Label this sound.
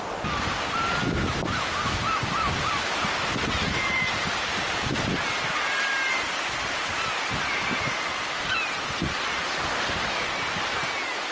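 seabird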